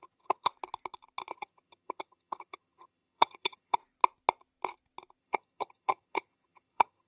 Sound effects > Human sounds and actions
Scratching and tapping Hollow Ice
I tapped and scratched a hollow ice block. I used this sound for a giant digging insect.
hollow, ice, insect, scratching, Tapping